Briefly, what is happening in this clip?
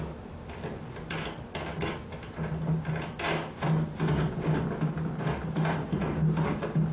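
Small metal clicks, taps and scrapes as hanging hooks and their nuts are threaded by hand into the top of an air filtration unit's cabinet, irregular throughout, with a steady low hum underneath.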